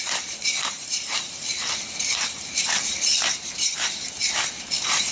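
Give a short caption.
Hand-twisted pepper mill grinding peppercorns.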